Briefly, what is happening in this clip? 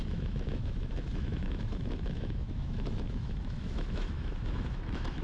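Wind buffeting the microphone in a steady low rumble, with many small clicks and knocks scattered through it.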